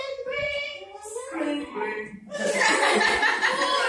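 Voices holding drawn-out pitched notes, then about two and a half seconds in a burst of laughter and a loud 'Woo!' from the crowd.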